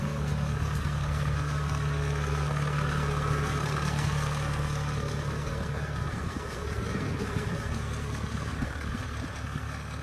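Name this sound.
combine harvester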